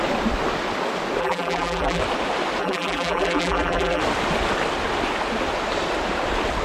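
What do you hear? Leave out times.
River water rushing through a shallow riffle around a drifting raft, with wind gusting on the microphone.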